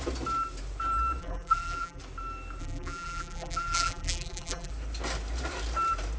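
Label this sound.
wheel loader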